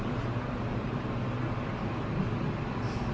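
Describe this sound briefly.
Elevator car running: a steady low hum and rumble.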